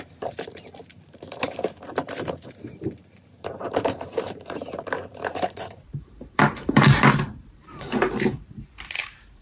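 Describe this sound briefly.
Handling noise from a leather handbag and its straps: metal swivel clasps clicking onto the bag's rings, hardware jingling and leather rustling in irregular bursts.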